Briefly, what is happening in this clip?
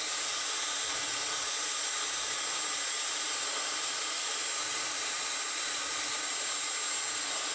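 Dyson Supersonic hair dryer running steadily, a constant rush of air with a faint high steady whine.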